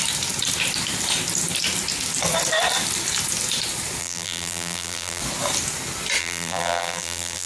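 Breaded potato cutlets shallow-frying in hot oil: a steady sizzle with many small pops and crackles. Metal tongs lift the cutlets out of the aluminium pan, giving a couple of louder sizzling scrapes and a sharp click about two-thirds of the way through.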